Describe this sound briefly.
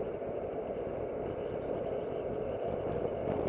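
Aprilia SportCity scooter on the move, heard from a dashcam mounted on it: a steady blend of engine and wind noise.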